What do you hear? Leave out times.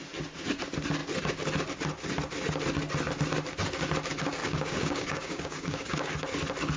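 A daikon radish being grated by hand: fast, continuous rasping strokes across the grater, with a low steady buzz beneath them.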